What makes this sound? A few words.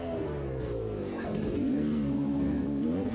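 dirt bike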